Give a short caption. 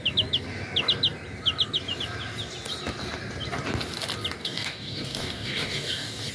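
Young chicks peeping: faint, short high cheeps, coming in quick runs of several notes.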